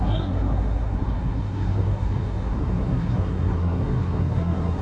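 Steady low wind rumble on the microphone of a camera riding on a moving bicycle.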